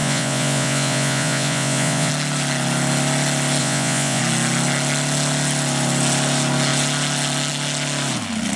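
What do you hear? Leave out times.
The Bombus H80 engine of a 33%-scale Sopwith Pup model aircraft running on the ground.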